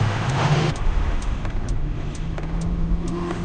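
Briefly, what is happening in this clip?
Tough truck's engine running at high revs.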